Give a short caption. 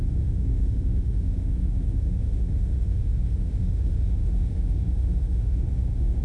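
Steady low machinery rumble with a constant hum from a cargo ship's machinery and deck cranes running during cargo unloading.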